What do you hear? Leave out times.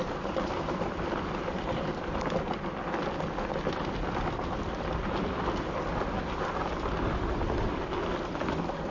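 Electric bike riding fast over a woodland dirt trail: tyres rumbling on packed earth, the bike rattling and jolting over roots and bumps, with wind buffeting the handlebar-mounted microphone.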